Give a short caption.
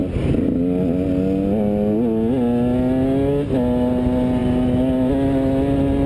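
Dirt bike engine ridden hard, its pitch climbing as it revs and dropping back at each gear change, over and over, with a steady rush of wind noise on the helmet-mounted microphone.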